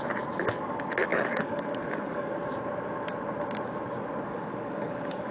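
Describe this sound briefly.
Steady hum of a small boat's outboard motor running out on the river.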